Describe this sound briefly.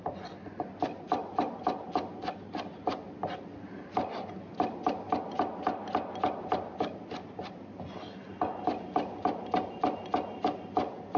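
Knife slicing tomatoes on a wooden cutting board.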